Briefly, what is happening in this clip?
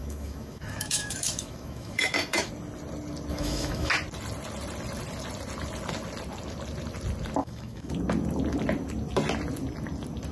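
Chicken legs simmering in tomato sauce in a non-stick frying pan, a steady bubbling.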